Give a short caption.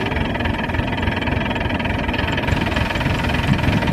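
Maxxi HD85 Turbo combine harvester's engine running steadily.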